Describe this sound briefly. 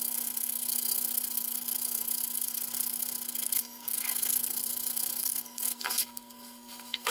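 Painted wooden drill handle rubbed against a hand-held abrasive block to take the paint off.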